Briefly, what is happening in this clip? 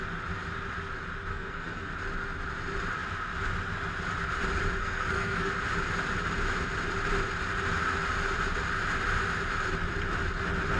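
Motorcycle riding at highway speed.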